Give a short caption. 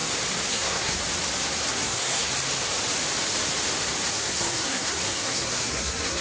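Muddy flash-flood water rushing and churning through a city street: a loud, steady noise of fast-moving water.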